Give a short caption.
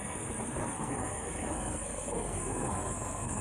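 Wind buffeting the microphone over the steady running noise of a boat at sea.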